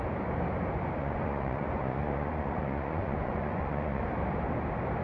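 A river in flood: muddy torrent water rushing past, a steady deep rush with no break.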